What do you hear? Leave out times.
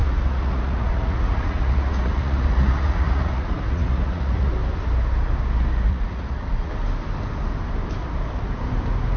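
Road traffic going by on a city street, a steady low rumble.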